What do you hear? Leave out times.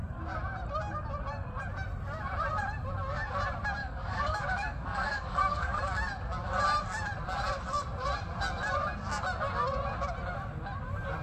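A flock of geese honking as they fly past.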